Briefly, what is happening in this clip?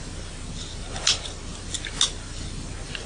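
A few light, sharp clicks of small metal parts and tools being handled on a disassembled Minolta Rokkor 58mm f/1.2 lens.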